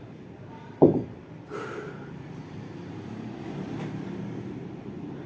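A 16 kg kettlebell put down on stone paving at the end of the set: one loud, heavy thud about half a second in, ringing briefly, over a steady low background hum.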